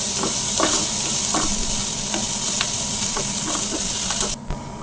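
Chopped onions sizzling in butter in a non-stick kadai, with a wooden spatula lightly scraping and tapping the pan as they are stirred while sautéing toward golden. The sizzle cuts off suddenly about four and a half seconds in, leaving a few light clicks.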